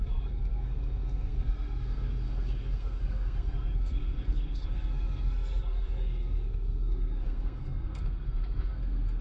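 Steady low rumble of road and engine noise inside a pickup truck's cabin, driving at road speed while towing a camper trailer.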